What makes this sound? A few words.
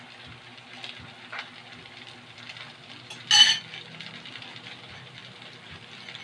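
frying pan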